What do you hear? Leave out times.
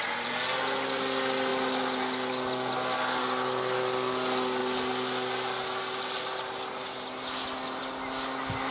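Electric motor and propeller of a Dynam Waco radio-controlled biplane droning overhead.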